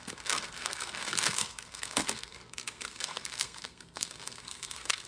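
Plastic wrap crinkling and tearing with dense quick crackles, as a trading-card hobby box is unwrapped; it is busiest in the first few seconds and thins out near the end.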